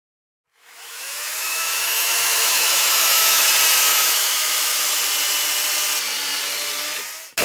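Electric chainsaw starting about half a second in, its motor spinning up and then running steadily as the chain cuts through a timber beam, making a square end cut on the guide rail. It stops shortly before the end, with a brief knock right after.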